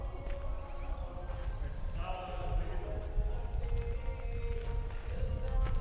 Cerezales del Condado, León, España - Taller MT Trabajadores cantando
En la obra de las nuevas instalaciones, los operarios cantando y escuchando la radio mientras trabajan
León, Spain, 13 June 2015, 11:17